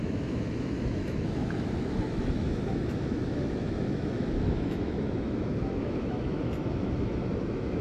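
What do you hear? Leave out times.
Steady low rush of flowing water below a dam's outflow, even throughout.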